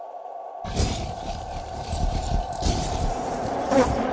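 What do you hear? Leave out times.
A faint drone of steady held tones.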